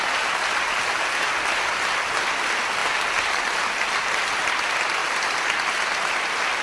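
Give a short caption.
Audience applause after a band piece ends.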